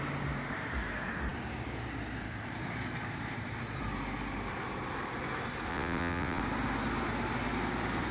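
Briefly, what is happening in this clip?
Road traffic: cars and heavy trucks passing, their engines rising in pitch as they pull away.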